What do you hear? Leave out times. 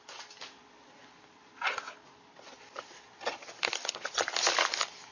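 Crinkling and rustling of snack wrappers and packing paper being rummaged through in a cardboard box.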